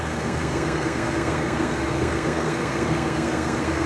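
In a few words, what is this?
spatula and pan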